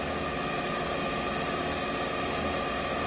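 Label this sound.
lathe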